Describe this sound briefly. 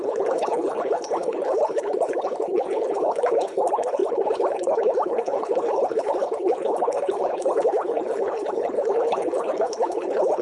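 Water bubbling steadily: a dense, unbroken run of small bubble pops.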